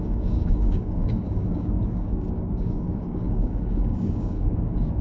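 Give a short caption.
Car driving on a highway, heard from inside: a steady low rumble of road and engine noise, with a few light clicks.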